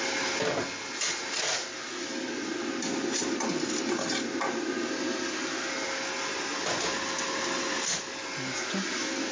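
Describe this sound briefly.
Stainless steel tissue-cassette baskets clinking and knocking against each other and the metal retort as they are lifted out of a Leica HistoCore Pearl tissue processor.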